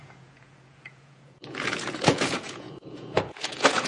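A brief light clink at the start, then quiet; from about one and a half seconds in, loud irregular crackling and crinkling handling noise in quick bursts.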